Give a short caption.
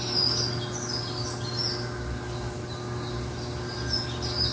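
Small songbirds chirping and twittering, played back through a television's speakers: two spells of rapid high chirps, with a faint steady hum underneath.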